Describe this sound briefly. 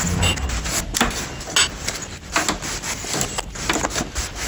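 Hands handling machine parts during assembly: scattered small clicks, knocks and rubbing.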